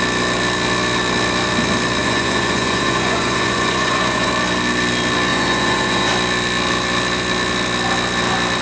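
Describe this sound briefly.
Coffee machine running while it dispenses coffee into a cup: a steady mechanical hum with several held tones.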